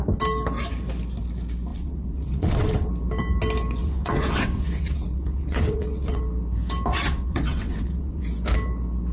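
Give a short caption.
A chef's knife chopping a white onion into dice on a wooden cutting board.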